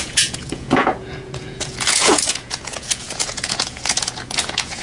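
Wrapper of a 2017-18 Donruss basketball card pack crinkling and tearing as it is ripped open by hand, in a run of irregular crackles.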